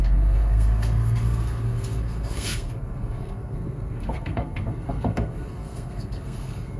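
Kitchen handling sounds at a stainless steel counter. A low rumble of handling first, then a brief scrape, then several light clicks and taps as a bamboo-skewered grilled leek is set onto a rice bowl.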